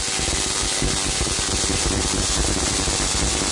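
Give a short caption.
Dual microwave-oven-transformer Tesla coil with an aluminium flat-bar primary coil, firing.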